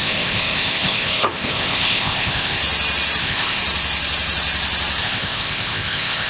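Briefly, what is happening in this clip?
Sawmill band saw and its drive engine running steadily while a log is fed through the blade and sawn lengthwise: a constant low hum under the sawing noise.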